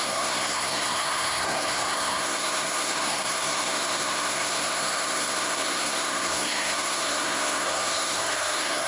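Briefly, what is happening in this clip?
Battery-powered Stihl chainsaw cutting along a fallen log: the motor starts abruptly from silence with no idle, runs at a steady whine whose pitch wavers and dips under load.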